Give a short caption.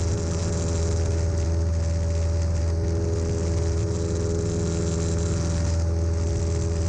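A Cessna 172's piston engine and propeller running steadily in flight, heard from inside the cabin: a loud, even low hum with a hiss of air over it.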